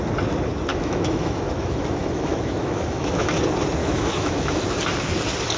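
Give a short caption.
Steady running noise of a moving vehicle on a dirt and gravel road: engine rumble with tyre and road noise.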